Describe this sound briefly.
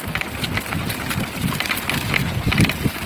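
Bicycle ridden along a bumpy forest dirt path, rattling and knocking irregularly as it jolts over the ground, with wind rumbling on the microphone.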